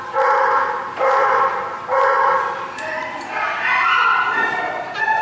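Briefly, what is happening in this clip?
Dogs barking and yipping.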